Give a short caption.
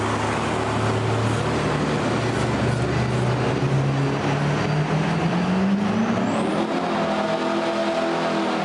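Diesel pickup truck engines running hard under full load while pulling weight sleds.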